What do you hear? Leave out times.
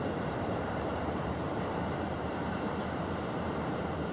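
Steady low outdoor rumble with no distinct events and no sound from the cats.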